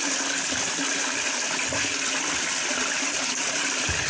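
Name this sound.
pipe water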